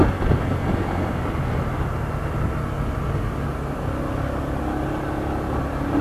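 Motorcycle engine running steadily at low road speed, heard from on the bike, with road and wind noise. A steady humming note swells near the end.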